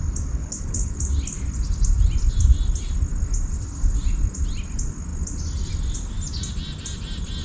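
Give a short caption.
Small songbirds chirping over and over in short, quick high notes.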